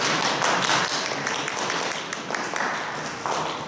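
Audience applauding: many hands clapping at once, a dense patter that eases slightly near the end.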